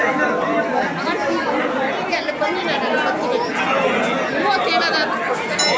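Crowd chatter: many voices talking over one another, indistinct and steady.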